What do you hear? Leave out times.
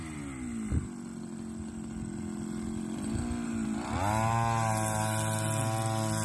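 Backpack petrol brush cutter engine running at high revs while cutting grass.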